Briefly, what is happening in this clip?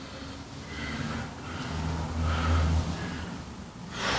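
A man breathing hard during a set of squats.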